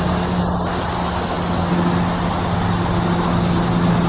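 A steady mechanical hum: a constant low drone under an even rushing noise, unchanging throughout.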